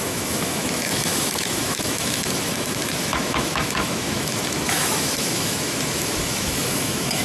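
Food frying in a pot over the fire: a steady sizzling hiss with scattered crackles, and a quick run of sharp, loud pops about three and a half seconds in.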